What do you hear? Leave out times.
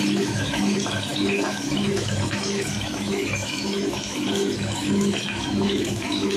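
Sliced onions sizzling in hot oil in an open aluminium pressure cooker.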